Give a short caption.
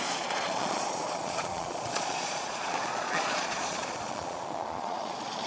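Skis sliding and scraping over snow on a downhill run, with wind noise on the microphone.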